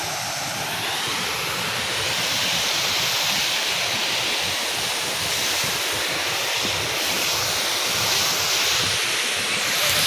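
Steady rushing of a rain-swollen stream pouring over a weir, an even, hissing water noise.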